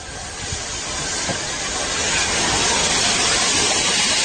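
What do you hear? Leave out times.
DR class 52 2-10-0 steam locomotive passing close by, growing steadily louder until a strong steam hiss dominates as the engine goes past, over the low rumble of its wheels on the rails.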